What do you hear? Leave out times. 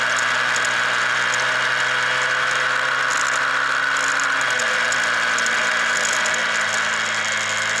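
Honda CBR125R's single-cylinder four-stroke engine running under way.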